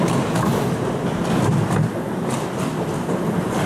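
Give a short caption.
Miniature steam train running, heard from one of its passenger carriages: a steady rumble of wheels on track with rapid clickety-clack over the rail joints. A single sharp knock stands out late on.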